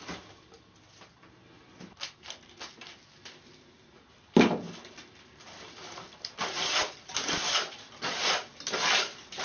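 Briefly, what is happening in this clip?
Birch-twig besom brush sweeping: quick, scratchy strokes across a wooden workbench.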